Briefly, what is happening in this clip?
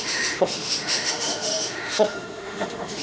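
Aseel rooster giving scattered short clucks.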